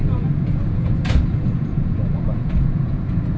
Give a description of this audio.
from Peope's Square station to ufu Road Road station, erhu, Binaural recording, Zoom H6+ Soundman OKM II